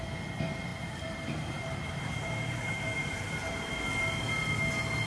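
Seibu 8500 series rubber-tyred automated guideway train running, heard from inside the car: a low rumble under two steady high electrical whines. About halfway through, a tone begins that slowly falls in pitch, while a short tone pulses on and off.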